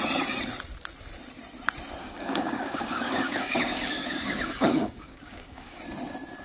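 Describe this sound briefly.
Traxxas Rustler XL-5 RC truck driving over dirt and gravel.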